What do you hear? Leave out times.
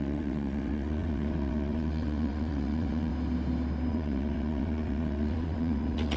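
CAT 308D mini excavator's diesel engine running steadily with a constant hum.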